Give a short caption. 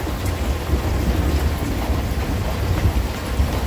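Steady rain falling throughout.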